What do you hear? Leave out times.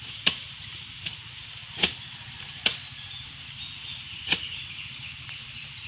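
Chopping into the soft, rotten pulp of a sago palm stump.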